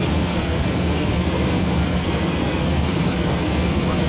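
Steady rushing noise on an Airbus A319's flight deck during the approach: airflow over the airframe with a low engine hum underneath, cutting in abruptly right at the start.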